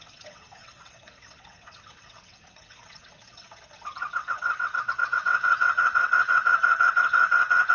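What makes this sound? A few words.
tree frog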